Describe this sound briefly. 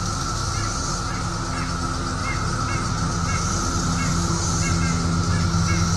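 Steady, high drone of a cicada chorus, with birds chirping in short repeated notes and a low hum underneath.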